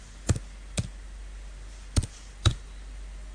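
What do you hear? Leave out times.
Computer keyboard being typed on, with irregular clusters of key clicks and short pauses between them, over a steady low hum.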